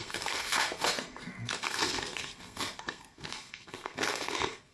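Wrapper of a Topps Match Attax trading-card pack being pulled open by hand: irregular crinkling and crackling, dying away about four and a half seconds in.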